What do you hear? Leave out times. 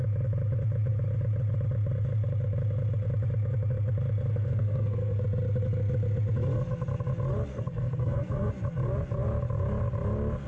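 Polaris three-cylinder two-stroke snowmobile engine idling steadily.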